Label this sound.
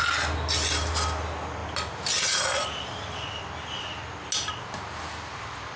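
spoon scraping mortar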